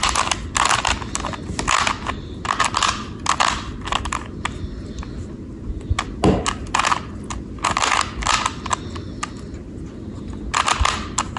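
Plastic 3x3 Rubik's Cube being turned by hand: quick clusters of clicks and rattles as the layers snap round, with short pauses between groups of turns.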